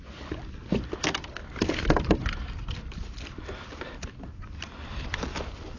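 Irregular knocks, clicks and rattles of fishing gear being handled on a kayak, loudest about one to two and a half seconds in.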